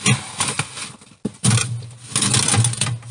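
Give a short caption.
Wet clay being pressed and patted by gloved hand onto a sheet-metal stove around the chimney pipe.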